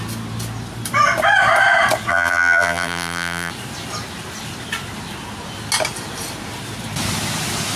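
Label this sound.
rooster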